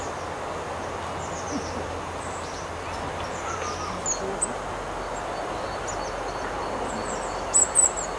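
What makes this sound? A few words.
bird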